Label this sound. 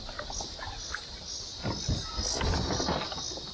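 fishing kayak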